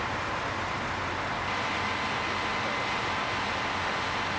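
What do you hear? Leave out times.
Steady running noise of a diesel railcar standing at a station platform.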